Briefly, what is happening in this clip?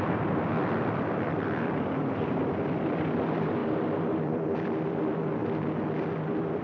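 Piston-engined warplanes droning steadily.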